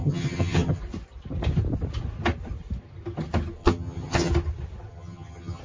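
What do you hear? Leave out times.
Wind buffeting the microphone on a small open boat, with irregular knocks and clatter as a herring net and gear are handled at the gunwale.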